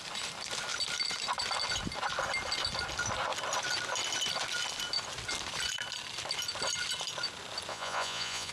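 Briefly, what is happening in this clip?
Goats' hooves clattering and scuffing on rocky ground as two pack goats move about and jostle.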